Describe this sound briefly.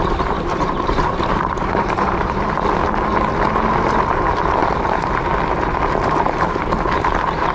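Electric bike riding on a dirt and gravel trail: tyres crunching and rattling steadily over the ground, with a steady whine from the 500 W rear hub motor running on throttle.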